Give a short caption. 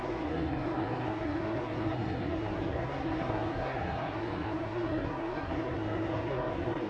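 Engine and drive of a BelAZ-75710 ultra-class mining dump truck running steadily: a loud, constant hum of unchanging pitch over a rough rumble.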